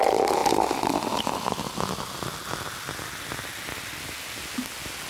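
Thick tomato passata pouring from a glass bottle into a glass measuring jug, spattering and plopping. The sound is loudest at first and dies away over about two seconds, leaving only a faint steady hiss.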